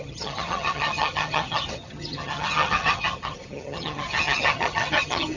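Domestic geese honking in three runs of quick, repeated calls.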